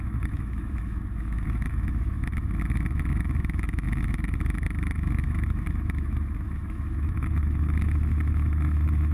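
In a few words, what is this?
UTV engine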